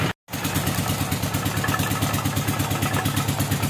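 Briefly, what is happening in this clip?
Engine driving a sugarcane crusher, running steadily with a fast, even beat.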